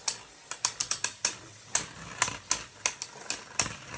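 Two Beyblade spinning tops battling in a stadium: rapid, irregular clacks as the tops strike each other and the stadium wall.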